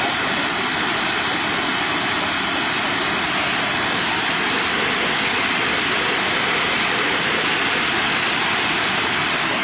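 Water pouring down a sloping concrete dam spillway and rushing through the shallows at its foot: a steady, loud rush of falling water.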